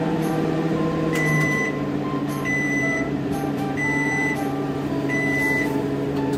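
Sharp Healsio oven running with a steady motor hum, beeping four times about a second and a half apart, the signal that its baking cycle has finished.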